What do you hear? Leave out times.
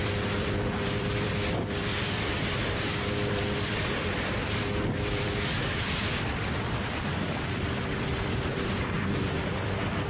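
Suzuki motorcycle engine running hard at high speed under heavy wind rush.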